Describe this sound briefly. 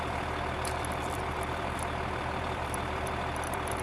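Heavy truck engine idling steadily, holding an even pitch.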